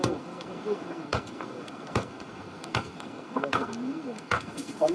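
A short-handled tool striking stony ground: five sharp chopping blows, a second or so apart.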